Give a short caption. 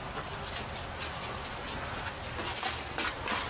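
Insects droning in a steady high-pitched tone, with scattered sharp snaps and crackles of footsteps through brush and leaf litter.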